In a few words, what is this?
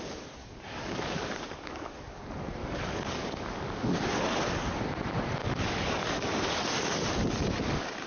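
skiing wind noise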